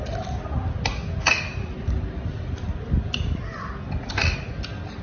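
A ceramic bowl and metal spoon being handled on a tabletop, giving several sharp clinks and knocks.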